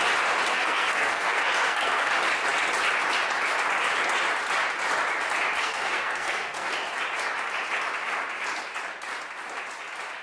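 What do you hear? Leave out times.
Audience applauding.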